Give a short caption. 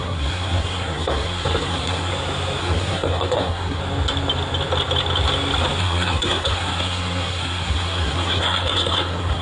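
Steel drive chain and sprockets of a Ford CD4E transaxle clinking and rattling in irregular bursts as they are worked down into the aluminium case, over a steady low hum.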